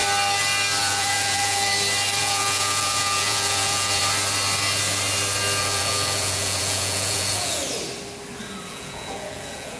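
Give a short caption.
CNC milling machine.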